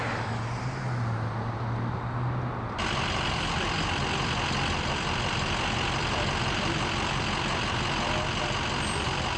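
Vehicle engines running outdoors: a steady low engine hum, then, after an abrupt change about two and a half seconds in, the steady running noise of idling trucks.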